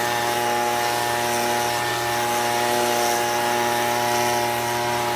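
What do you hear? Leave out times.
Stihl BG55 handheld leaf blower's small two-stroke engine running at a steady, unchanging speed, its engine note over a rush of air from the nozzle.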